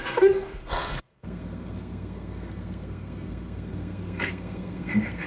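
A brief voice at the start, then a steady low machine hum, broken near the end by two short high-pitched chirps.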